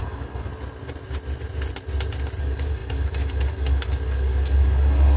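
Low, steady engine rumble of a digger working close by, with scattered light clicks from small laptop screws and parts being handled.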